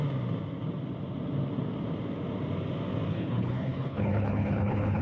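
Motor rickshaw engine running as the vehicle drives along, heard from inside the cabin with road noise. Its note drops a little about half a second in, and the sound steps suddenly louder about four seconds in.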